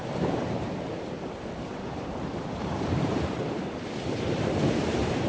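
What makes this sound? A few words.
wind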